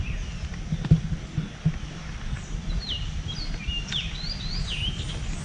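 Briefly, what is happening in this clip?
Several songbirds singing and chirping in short rising and falling notes.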